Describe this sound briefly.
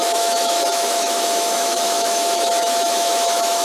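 Vacuum cleaner motor starting up.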